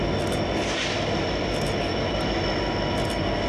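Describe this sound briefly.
Norfolk Southern diesel locomotive running as it moves away into a rail tunnel: a steady, dense rumble that slowly fades, with scattered sharp clicks and clanks.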